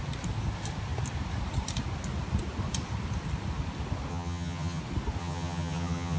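A quiet lull: a steady low rumble with a scatter of faint, sharp high clicks in the first three seconds or so.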